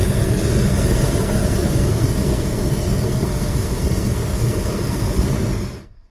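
Hot-air balloon's propane burner firing in one long blast: a loud, steady roar that cuts off abruptly near the end.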